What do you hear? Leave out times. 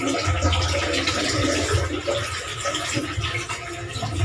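Water sloshing and splashing in a plastic basin as laundry is washed by hand.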